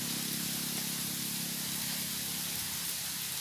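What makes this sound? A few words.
vehicle engine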